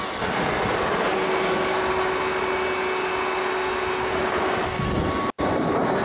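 Ryobi RTS08 compact table saw running: a steady motor whine under a rushing noise, dropping out for an instant a little after four and a half seconds in.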